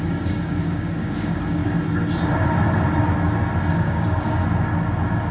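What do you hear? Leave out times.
Live feed's ambient sound of the descending capsule heard through a TV speaker.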